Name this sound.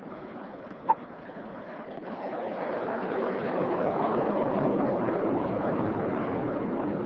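turboprop aircraft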